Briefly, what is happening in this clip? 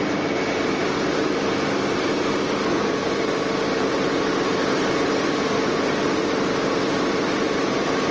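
Helicopter engine and rotor noise heard from inside the cabin in flight: a steady, loud drone with a constant whine held over it.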